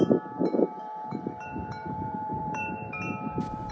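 Tubular wind chimes ringing: notes at several pitches struck one after another, each left to ring on and overlap, over a low rustling noise.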